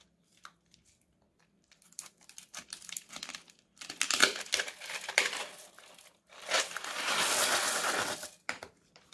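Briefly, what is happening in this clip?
Clear plastic piping bags packed with plastic craft beads crinkling and rattling as they are handled, snipped open with scissors and emptied onto slime.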